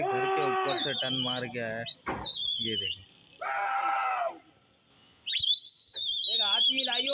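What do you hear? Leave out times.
High, warbling whistles recur several times from pigeon flyers driving a circling flock of pigeons. Between the whistles come long, drawn-out shouted calls.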